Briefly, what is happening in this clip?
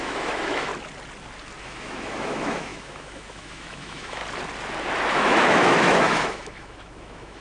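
Small sea waves washing onto a sandy beach, coming in several swells that rise and fall.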